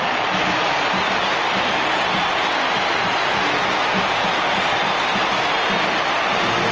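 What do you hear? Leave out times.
Stadium crowd cheering in a steady, unbroken roar, the home fans celebrating a touchdown just scored on a kickoff return.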